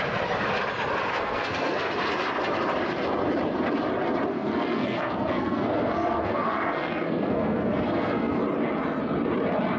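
Single piston-engined aerobatic aircraft flying a display under power, its engine and propeller noise steady and loud throughout.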